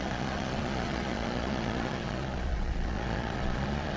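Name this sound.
car engine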